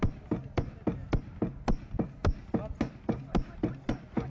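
Sledgehammer striking metal in a steady rhythm, a hard blow about every half second with lighter knocks in between. This is a firefighter competitor hammering through the TFA sledgehammer task.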